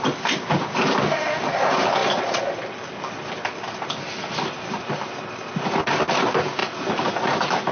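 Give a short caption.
Plastic single-serve coffee pods being handled and slotted into a plastic pod rack.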